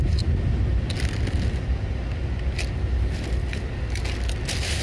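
Wind buffeting the microphone as a constant uneven low rumble by the sea, with scattered faint clicks and crackles.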